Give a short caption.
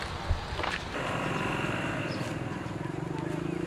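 KTM RC sport motorcycle's single-cylinder engine running steadily at idle.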